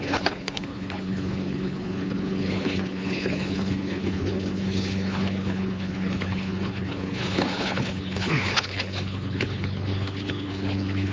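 A steady low mechanical hum, like an engine running nearby, under scattered clicks, scrapes and rustles of hands working the loose battery cables into place.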